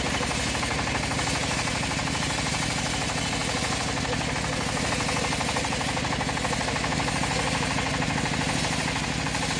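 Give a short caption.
Homemade band sawmill running steadily, its blade ripping lengthwise through the butt of an old teak log.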